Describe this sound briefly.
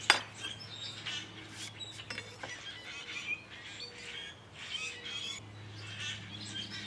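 Birds chirping over a low steady hum.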